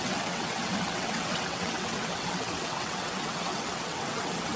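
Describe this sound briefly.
The Doubrava, a small river, rushing steadily over boulders in rapids.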